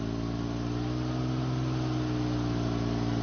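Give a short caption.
Toyota 4Runner V6 engine revving hard under load, with the wheels spinning in deep mud during a tow-strap recovery.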